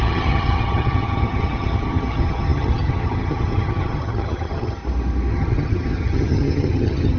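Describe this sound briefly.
Class 57 diesel-electric locomotive passing with its two-stroke EMD 645 diesel engine running and a steady whine.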